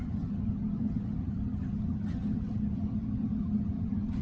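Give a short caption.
Steady machine hum inside a large shop: a constant low drone with one unchanging tone.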